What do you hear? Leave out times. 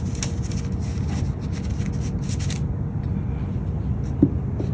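Hands working a metal dog-bone cookie cutter through soft dough: scratchy rubbing as dough is worked out of the cutter.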